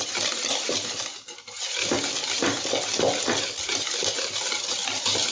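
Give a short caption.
Wire whisk beating eggs and sugar in a bowl.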